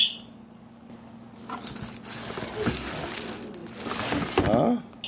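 Clear plastic packaging bags crinkling and rustling against a cardboard box as vacuum cleaner parts are handled and pulled out, with irregular crackles and small knocks.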